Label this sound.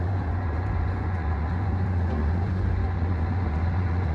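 diesel engine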